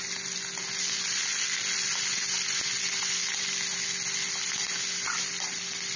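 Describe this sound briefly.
Small onions, garlic and curry leaves sizzling and being stirred in hot oil in a steel kadai. The sizzle is loudest early on and slowly dies down.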